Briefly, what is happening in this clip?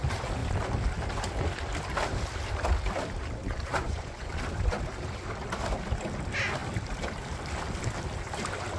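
Wind buffeting the microphone in a steady low rumble, with small choppy waves lapping and slapping against a small rowboat's hull in scattered short splashes.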